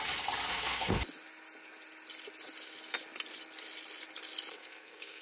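Kitchen faucet running cold water into a sink over a raw turkey. About a second in there is a sharp knock, and the running water stops abruptly, leaving only faint clicks and a low steady hum.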